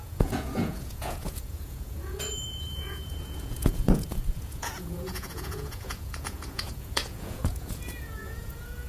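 Maine Coon kitten mewing in short, high calls several times, with a few sharp knocks in between, the loudest about four seconds in.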